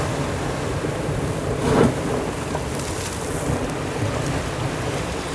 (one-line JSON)
{"title": "Russia, The White Sea - The White Sea, Cape of Sharapov", "date": "2012-06-17 16:30:00", "description": "The White Sea, Cape of Sharapov. The recording was made during a trip to shore the White Sea.\nЗапись сделана во время путешествия по берегу Белого моря. Мыс Шарапов.\nRecorded on Zoom H4n", "latitude": "66.23", "longitude": "34.09", "timezone": "Europe/Moscow"}